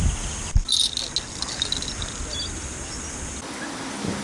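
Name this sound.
bite bell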